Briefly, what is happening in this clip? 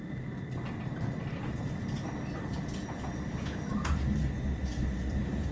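Rhaetian Railway electric train running on the Bernina line, heard from inside the carriage: a steady low rumble of wheels on rail with a constant thin high whine and scattered short clicks.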